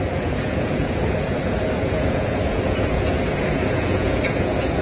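Kaleji (liver) frying in oil on a large flat tawa griddle: a steady sizzle.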